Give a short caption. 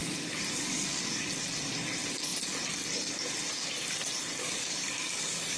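Thick Yamagata beef steak sizzling on a hot electric griddle plate: a steady, crackling frying hiss with a few sharp pops.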